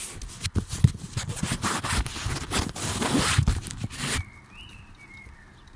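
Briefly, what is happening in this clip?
Handling noise on a phone's microphone while riding.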